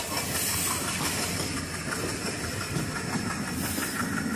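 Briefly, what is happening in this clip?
Passenger train coaches of the Kollam–Chennai Egmore Express running along the rails, heard from on board: a steady running rumble, with the wheels clicking now and then over rail joints.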